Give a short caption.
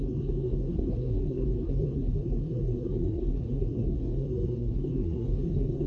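Steady, unchanging drone of a Fokker 70 jet in flight, heard inside the cabin right beside its rear-mounted Rolls-Royce Tay turbofan. It is a deep engine and airflow noise, with faint steady whines above it.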